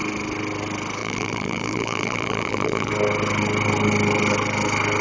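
Small gasoline push lawn mower engine running steadily, getting louder as the mower comes closer.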